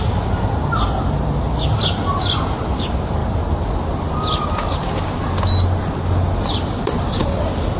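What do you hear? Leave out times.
Small birds chirping in the background.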